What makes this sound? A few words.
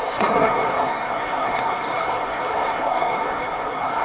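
fireworks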